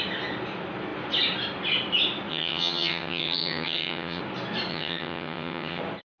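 Birds chirping in short, high bursts over a steady background hiss.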